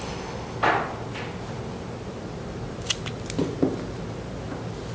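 Small scissors snipping through thin macrame wrapping cord about a second in, then a few light clicks of the blades a couple of seconds later.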